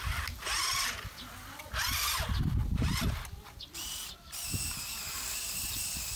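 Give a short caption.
High whine of the small electric motors of a homemade remote-control toy fire truck driving and pumping water.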